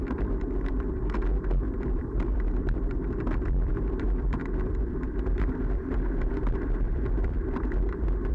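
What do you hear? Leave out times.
Road traffic passing along a busy road beside a moving bicycle, under a steady heavy rumble of wind on the camera's microphone, with scattered light clicks.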